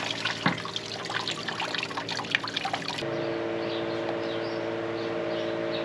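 Water splashing and trickling into a newly installed cattle water bowl as it is flushed through. About halfway through, the sound changes abruptly to a steady hum with faint, short chirps.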